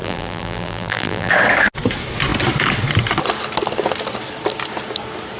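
Scattered small clicks, taps and rustles of jumper wires being handled on a solderless breadboard.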